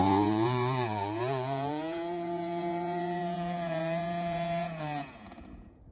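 Pit bike engine revving hard up a steep dirt hill climb. The revs swing up and down at first, then hold high and steady for about three seconds before falling away near the end.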